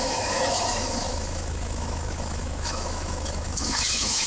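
Nissan GT-R running at speed with engine rumble and wind noise. From about three and a half seconds in comes a loud hissing rush as the car runs off the track onto grass, its wheels throwing up dirt and grass.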